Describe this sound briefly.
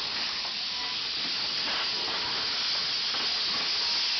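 Passenger coaches rolling past with wheels clicking over rail joints.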